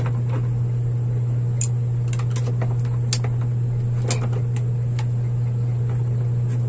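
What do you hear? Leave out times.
Sharp, scattered clicks and ticks of pliers and electrical wire being handled at a plastic junction box, about half a dozen at irregular spacing, over a steady low hum.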